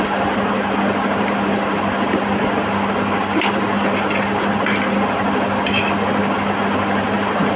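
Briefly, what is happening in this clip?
A metal fork clinking and scraping against a plate while picking up noodles.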